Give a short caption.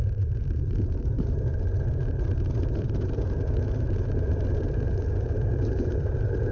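Ural sidecar motorcycle's air-cooled flat-twin engine running steadily as the rig rides through snow, a deep, even drone with no change in revs.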